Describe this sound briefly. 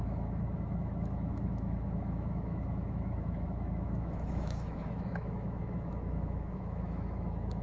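Car engine idling, heard from inside the cabin of the stationary car: a steady low hum.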